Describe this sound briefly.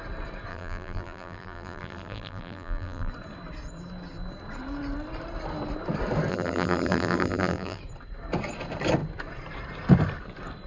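Brushed electric motor and gear drivetrain of a 1/10-scale Gmade GS02F rock crawler whining as it crawls, its pitch rising and falling with the throttle, with tyres scrabbling over rock and gravel.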